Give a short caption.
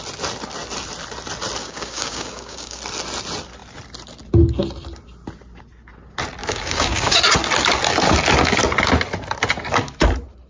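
A figure's clear plastic packaging tray and cardboard box being handled and unpacked.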